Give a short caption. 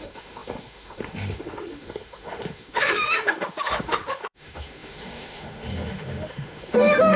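Chickens clucking.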